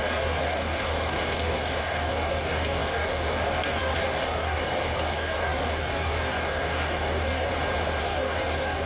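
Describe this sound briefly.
Diesel locomotive idling at a standstill: a steady low rumble with a faint steady whine above it and a few light clicks.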